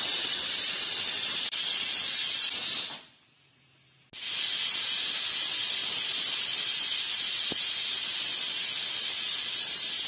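Pressure cooker whistle: steam hissing out of the weight valve as pressure peaks while pulses cook. It comes in two loud blasts, a short one of about three seconds and then, after a brief pause, a longer one of about six seconds that cuts off near the end.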